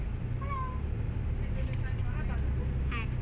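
Steady low engine and road rumble inside a moving bus's cabin, with brief snatches of voices over it.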